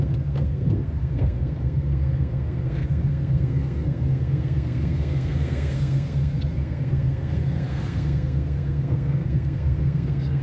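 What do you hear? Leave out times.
Steady low rumble of a car driving slowly in city traffic: engine and tyre noise.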